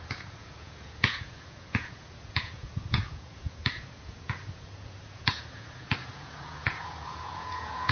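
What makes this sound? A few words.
clicks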